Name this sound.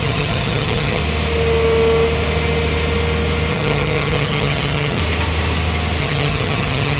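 dredger engine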